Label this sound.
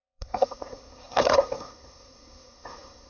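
knock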